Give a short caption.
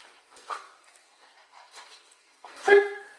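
Young dog tugging on a rag, giving short whines and yelps.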